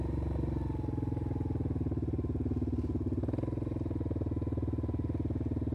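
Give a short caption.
ATV engine running steadily at low speed.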